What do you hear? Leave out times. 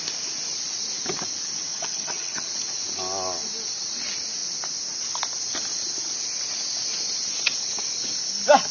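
Steady insect chorus, a high, even hiss.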